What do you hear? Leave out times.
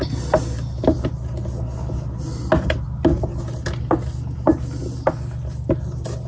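Wooden spoon stirring a thick pie filling in a stainless steel mixing bowl, knocking and scraping against the bowl's side at irregular moments, about fifteen times, over a steady low hum.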